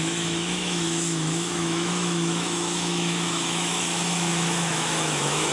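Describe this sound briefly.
Diesel pulling tractor's engine at full throttle, hauling the weight sled: a loud, steady, high-revving drone with a strong hiss on top.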